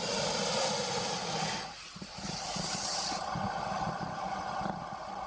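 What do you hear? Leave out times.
Crocodile calling with a low, rough sound.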